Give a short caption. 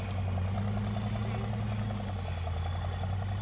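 MAN TGS 8x8 trial truck's diesel engine working under load on a steep dirt climb, its revs dropping and rising.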